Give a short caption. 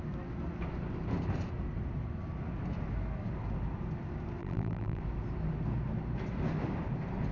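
TTC H6 subway car running through a tunnel: a steady loud low rumble of wheels on rail.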